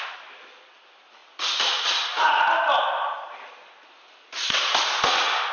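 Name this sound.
punching pads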